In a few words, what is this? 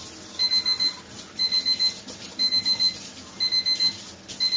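timer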